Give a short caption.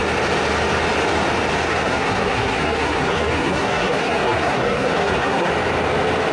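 Amphibious excavator's diesel engine running with a steady, unbroken rumble and a constant low hum.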